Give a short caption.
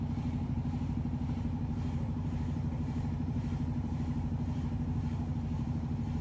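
Marine diesel engine running steadily at constant speed, a loud, even low drone.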